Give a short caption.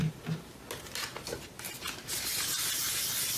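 2000-grit wet sandpaper rubbed by a fingertip over dried touch-up paint on a painted metal freezer door: a steady fine hiss of wet sanding.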